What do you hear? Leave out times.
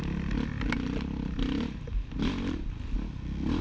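Enduro dirt bike engine running hard, revving up and down as the throttle is worked, with clatter and knocks from the bike over rough ground.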